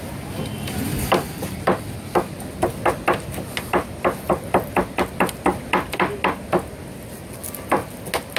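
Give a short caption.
Kitchen knife knocking against a wooden cutting board as raw tuna is cut, in a run of sharp, irregular knocks.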